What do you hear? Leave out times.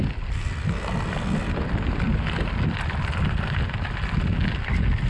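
Wind buffeting the microphone over the rolling noise of a gravel bike's tyres on the move.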